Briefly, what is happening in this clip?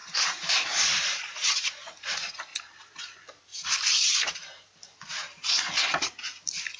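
Paper being shuffled and rubbed close to the microphone: irregular scratchy rustles in uneven bursts. A faint steady electrical hum runs underneath.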